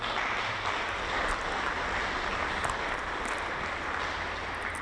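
Audience applauding, the clapping starting abruptly a moment in and keeping up steadily.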